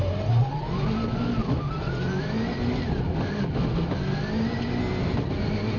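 Hill rally 4x4 heard from on board, accelerating hard across rough ground. A whining note climbs steadily in pitch, eases off about three seconds in, and then climbs again over a low steady engine drone.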